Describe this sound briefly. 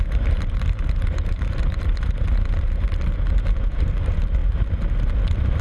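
Steady rush of wind and engine drone from a vehicle at highway speed in the rain, with tyres hissing on the wet road.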